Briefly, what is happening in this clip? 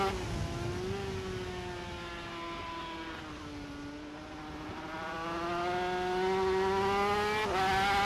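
Yamaha TZ250 two-stroke twin racing engine at race pace, heard from on board.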